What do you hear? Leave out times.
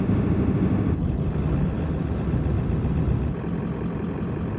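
1996 Ford F-350's 7.3 Powerstroke diesel running as the truck drives along, with steady road noise.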